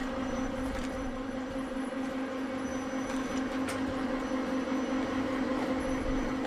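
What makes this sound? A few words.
mixer motor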